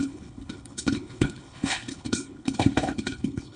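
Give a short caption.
Popcorn kernels heating in oil in a covered pot.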